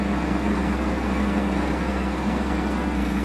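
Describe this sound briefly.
Bobcat E10 mini excavator's diesel engine running steadily at working speed, its pitch sagging slightly a few times.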